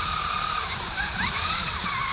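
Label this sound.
RC car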